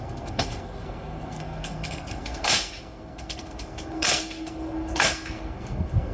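Nails being driven into new wooden fence rails: three loud, sharp shots about a second or two apart, with a few lighter clicks between.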